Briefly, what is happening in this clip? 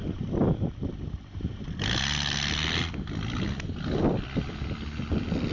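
Renault 4 van's engine running and revving as it drives across a rough grassy field, its pitch rising and falling.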